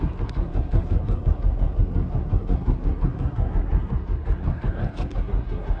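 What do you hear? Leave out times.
Boat engine running steadily under way, a low sound with a fast, even pulse.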